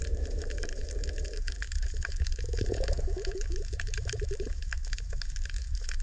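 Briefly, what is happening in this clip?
Underwater ambience picked up by a camera in shallow water: a steady low rumble under a constant fine crackling of tiny clicks.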